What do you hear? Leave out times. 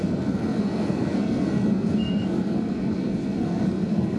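Matterhorn Gotthard Bahn electric train running through a tunnel, heard from inside the driver's cab: a steady rolling rumble with a low motor hum.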